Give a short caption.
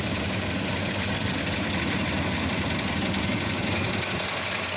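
Stainless-steel peanut cutting machine running with its vibrating grading sieve: a loud, steady mechanical rattle and hum.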